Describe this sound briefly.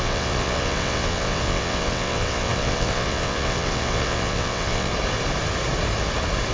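Steady hiss with a low rumble underneath, unchanging throughout; no voices or ball strikes stand out.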